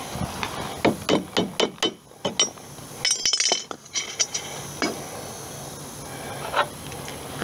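Sharp metallic clicks and clinks of a hand tool working on a wheelbarrow wheel's steel axle bracket: a quick run of about five clicks a little after half a second in, a few ringing clinks around three seconds in, then single clicks now and then.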